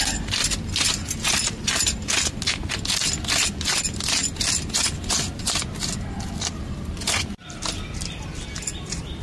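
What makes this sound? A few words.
fish scaling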